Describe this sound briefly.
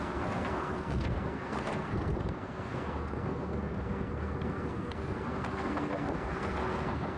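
Road traffic from cars and vans driving past on the bridge roadway alongside, with wind rushing over the microphone of a camera riding on a moving bicycle.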